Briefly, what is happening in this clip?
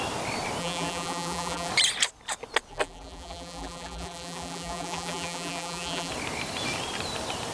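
Wild birds chirping and singing over a steady outdoor background hiss.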